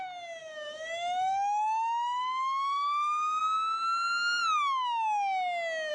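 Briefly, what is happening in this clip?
Emergency vehicle siren on a slow wail.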